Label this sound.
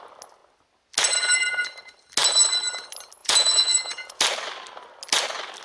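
pistol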